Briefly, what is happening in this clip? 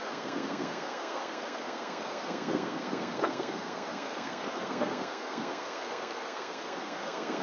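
Steady rushing of whitewater from a standing river wave.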